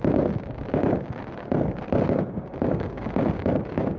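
Aerial fireworks bursting overhead in quick succession, with a sharp bang every half second or so and each bang trailing off before the next.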